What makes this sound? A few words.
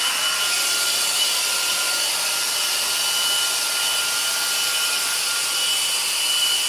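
electric motor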